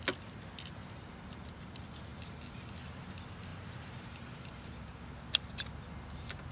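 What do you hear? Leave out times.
Scattered light plastic clicks and taps as a 9007 halogen headlight bulb and its plastic base are handled in gloved hands.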